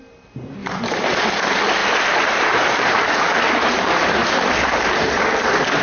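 Audience applauding, breaking out just under half a second in as the last piano chord dies away, then clapping steadily.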